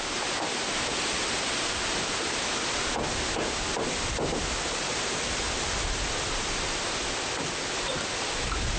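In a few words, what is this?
wind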